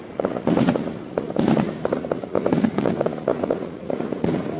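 Fireworks display: a dense run of bangs and crackling, with heavier bursts roughly once a second.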